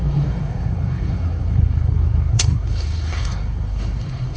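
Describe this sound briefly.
Light metallic clinks and clicks of a hand ratchet and socket worked at a car seat's mounting bolts.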